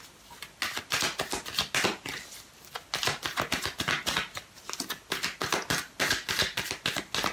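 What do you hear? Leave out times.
A deck of tarot cards being overhand-shuffled by hand: rapid runs of light card-on-card slaps and flicks, coming in bursts with short pauses between them.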